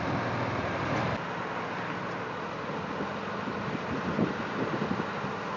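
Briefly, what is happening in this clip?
Heavy truck's diesel engine running steadily.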